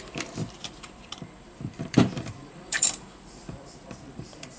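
Scattered small clicks and knocks of hands working on an opened Samsung Galaxy Note 9 and picking up metal tweezers, with a louder knock about two seconds in and a sharp click about a second later.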